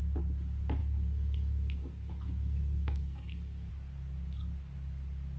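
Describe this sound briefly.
Eating sounds: scattered soft clicks and squishy mouth noises over a steady low hum.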